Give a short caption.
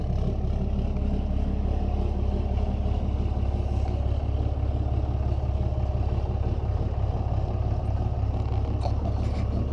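2015 Ram Cummins 6.7-litre inline-six turbo diesel idling steadily through a 4-inch straight-piped exhaust with its EGR deleted, a fast, even exhaust pulse.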